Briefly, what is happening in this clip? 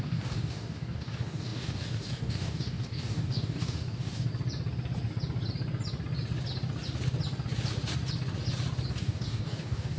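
Small birds chirping in quick short notes, over a steady low rumble. A plastic bag crinkles now and then as it is handled.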